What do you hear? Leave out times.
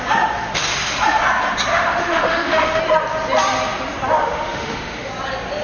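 A dog barking a few times, in short sharp barks, while running an agility course, over people's voices in a large hall.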